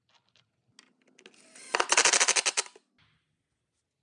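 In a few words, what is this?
impact driver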